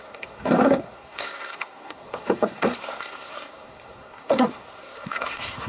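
Lengths of cut branch wood knocking and clattering against each other and a plastic sled as they are picked up and loaded, in irregular bursts a second or two apart, the loudest about half a second in.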